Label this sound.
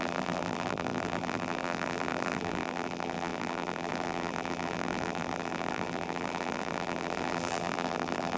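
noise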